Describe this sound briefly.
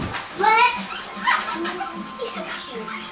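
A dog whimpering and yipping in short calls.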